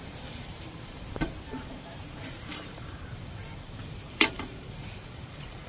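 Insects chirping in a steady, evenly pulsed high-pitched rhythm, with a few sharp clicks from hand tools being worked at the tractor's front wheel, the loudest about four and a half seconds in.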